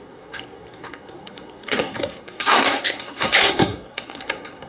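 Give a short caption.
A long latex twisting balloon being inflated and worked by hand.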